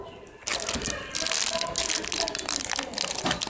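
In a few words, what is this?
plastic bag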